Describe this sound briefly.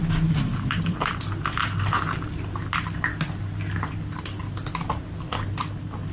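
Cats chewing dry kibble from plastic bowls: faint, irregular crunches and clicks.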